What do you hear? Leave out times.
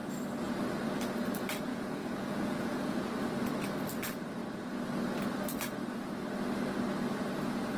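Steady machine hum in a small room, with scattered light clicks and snips from scissors trimming plant stems on a worktable.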